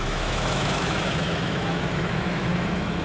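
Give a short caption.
A bus drives past.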